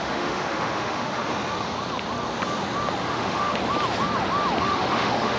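Emergency vehicle siren in a fast yelp, rising and falling about three times a second over a steady background hiss, with a louder warbling burst near the end.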